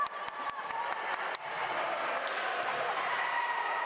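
A basketball being dribbled quickly on a hardwood gym floor, about eight bounces in the first second and a half, then stopping. Spectator voices carry on underneath.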